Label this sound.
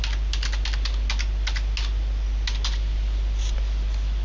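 keyboard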